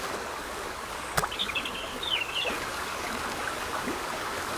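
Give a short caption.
Creek water running over rocks.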